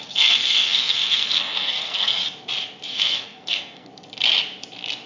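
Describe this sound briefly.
Surgical instruments working in a dog's opened frontal sinus during a dorsal rhinotomy: irregular hissing, scraping bursts.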